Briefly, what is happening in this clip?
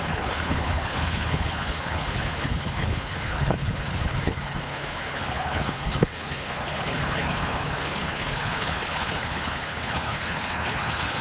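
A bucket truck's diesel engine running steadily while it powers the hydraulic aerial boom as the boom and bucket move.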